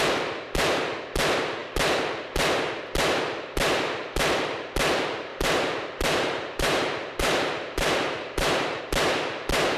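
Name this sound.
rifle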